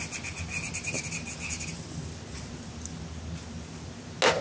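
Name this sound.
colored pencil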